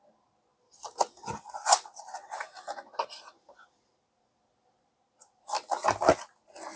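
Handling of a Blu-ray case and its folded paper insert: bursts of rustling and crinkling with a few light knocks, in two spells, one starting about half a second in and one about five and a half seconds in.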